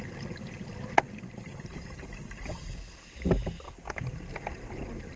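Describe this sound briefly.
Scuba diver breathing through a regulator underwater.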